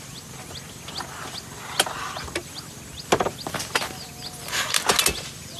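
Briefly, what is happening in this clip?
Telescoping ladder of a hard-shell rooftop tent being pulled out and extended, its sections clacking as they slide and lock: a few sharp knocks.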